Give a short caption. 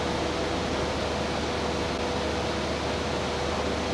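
Steady ventilation hiss with a low hum and a faint steady tone.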